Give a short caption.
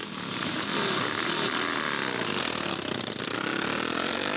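Vintage Douglas DT speedway motorcycle's twin-cylinder engine, push-started and running on an open exhaust.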